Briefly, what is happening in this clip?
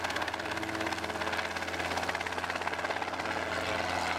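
Small helicopter's rotor and engine running steadily as it lifts off and flies low.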